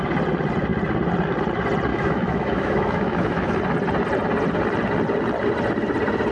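Mi-17 helicopter coming in low to land, its main rotor beating in a fast, even chop with a faint steady high whine from the turbines.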